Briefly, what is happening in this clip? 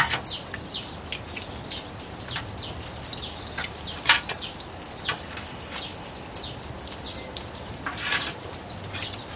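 Small birds chirping continuously in quick short calls, with a few louder sharp clinks and slurps of people eating with spoons from a metal pot.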